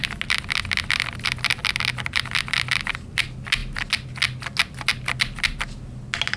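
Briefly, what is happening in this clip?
Typing test on an Epomaker EK75 gasket-mounted mechanical keyboard with a polycarbonate plate, case and plate foam, factory-lubed Epomaker Jade Blossom linear switches and dye-sublimated PBT cherry-profile keycaps.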